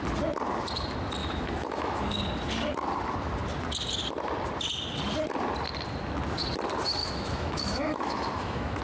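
Tennis rally on a hard court: racket strings striking the ball back and forth, a sharp hit about every second, with short high squeaks between the hits.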